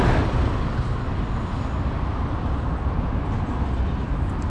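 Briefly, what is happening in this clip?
City street ambience: steady traffic noise with low rumble, and indistinct voices of passers-by in the background.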